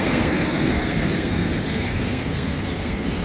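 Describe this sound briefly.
Ocean surf breaking over boulders and a pebble shore.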